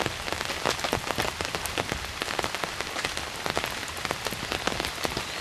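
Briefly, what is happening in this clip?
Heavy rain falling steadily on a camp tarp and the forest leaves.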